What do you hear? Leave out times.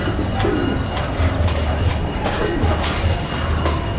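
Domestic pigeons cooing in their loft cages, with scattered clicks and knocks from the cages and feeders being handled.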